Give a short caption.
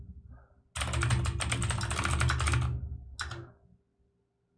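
Typing on a computer keyboard.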